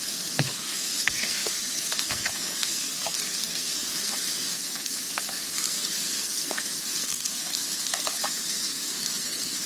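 A steady hiss as the pot of vegetable soup heats towards the boil, with scattered clinks and scrapes of a fork and a metal spoon against the pot as chopped tomato goes in and the soup is stirred.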